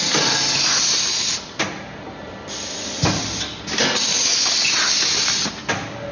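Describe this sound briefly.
12-station rotary bakery machine with twin heads running through its cycle.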